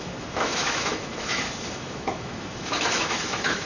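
Dry loose herbs rustling as a hand scoops them from a glass bowl and tips them into a used coffee bag, making a few soft rustles and crinkles.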